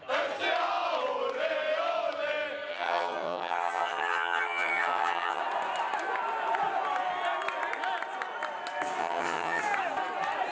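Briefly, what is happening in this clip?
Crowd of football fans chanting together with clapping.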